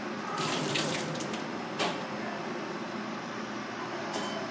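Hot cooking water poured from a saucepan into a stainless-steel sink, splashing and draining through a plastic colander. A sharp clank follows about two seconds in and a lighter knock near the end, over a steady background hum.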